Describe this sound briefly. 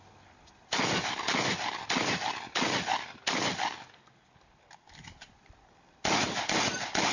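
Shotgun shots, some fired singly and others in quick strings of several, with short pauses between strings.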